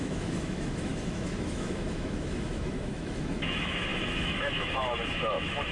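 Freight cars of a CSX mixed freight train, open hoppers and then tank cars, rolling past with a steady rumble of wheels on rail. About two-thirds of the way through, a radio scanner cuts in with a thin, band-limited voice transmission over the train noise.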